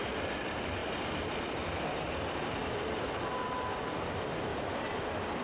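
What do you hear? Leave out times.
Steady rumbling running noise of a radio-controlled model car-transporter truck driving slowly, with no breaks or sudden changes.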